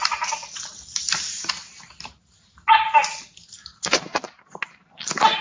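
Baby long-tailed macaque crying: about five short, high-pitched cries in a row, roughly a second apart, the middle ones sharper and choppier.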